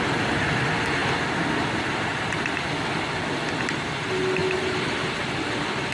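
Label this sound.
road traffic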